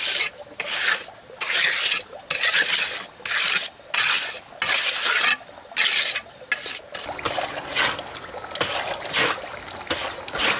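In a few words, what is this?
trowel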